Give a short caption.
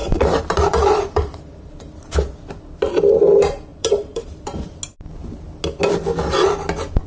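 Plastic spatula scraping against a nonstick frying pan as it is slid under a flatbread and flips it, in several short bursts of rubbing with quiet gaps between.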